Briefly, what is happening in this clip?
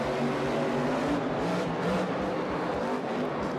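Monster truck engines revving hard, their pitch rising and falling.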